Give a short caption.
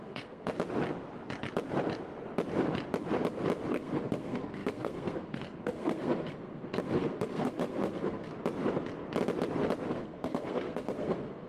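A firework barrage firing shot after shot without a break.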